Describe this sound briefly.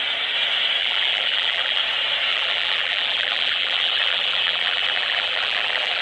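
HO-scale model train running: a steady mechanical whirring and clatter from the Broadway Limited Centipede locomotives' motors and gears and the wheels of a long string of coal cars on the track.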